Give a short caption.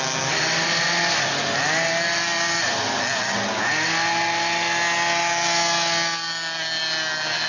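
Several vintage 6.1-cubic-inch (100 cc) two-stroke kart engines racing at once, each one's pitch rising as it accelerates and falling as it backs off, the engine notes overlapping and criss-crossing throughout.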